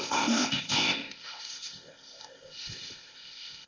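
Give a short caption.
Stainless steel cookware being handled at the stove.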